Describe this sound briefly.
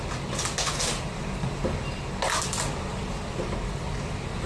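A spoon clacking and scraping against a plastic tub while chicken pieces are mixed with marinade, in irregular clicks and short scrapes, over a steady low hum.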